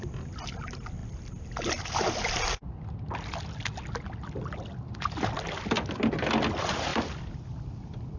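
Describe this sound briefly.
Water splashing beside a small aluminium jon boat.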